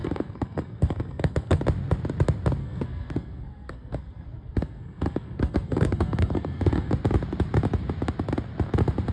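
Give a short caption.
Fireworks display.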